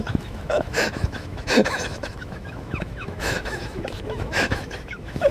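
Several women laughing and talking indistinctly, in short bursts of voice and laughter.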